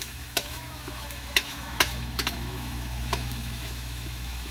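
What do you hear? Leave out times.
Chopped onion, celery, chile, bell pepper and tomato sautéing in margarine in a frying pan over a wood fire, a steady sizzle, stirred with a metal spoon.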